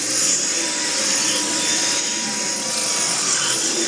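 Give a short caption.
A theme-park dark ride's show soundtrack and ride vehicle: a steady, dense rushing and rumbling noise.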